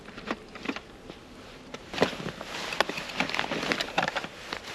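Handling noise: irregular clicks, rustles and crunches as camping stove gear is unpacked and set up on packed snow, busier from about two seconds in.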